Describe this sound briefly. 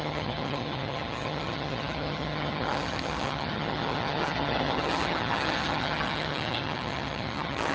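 Street traffic on a wet road with a Siemens Combino low-floor tram rolling past.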